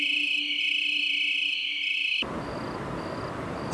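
Night ambience of crickets trilling steadily, over a faint low held tone that fades about two seconds in. About two and a half seconds in, the trill cuts off to quieter room tone with a few faint, short chirps.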